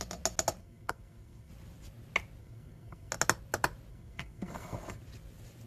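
A plastic measuring scoop tapping against the rim of a stainless steel mug to knock out cocoa powder: two quick clusters of light clicks, one near the start and another about halfway through, with a brief soft rustle shortly after.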